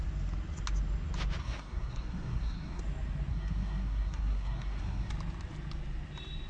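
Short plastic clicks and taps as the lock catch on a car's airbag clock spring is worked open by hand, over a steady low rumble.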